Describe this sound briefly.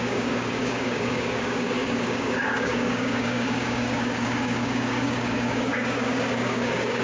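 Kitchen appliance fan running with a steady, even hum.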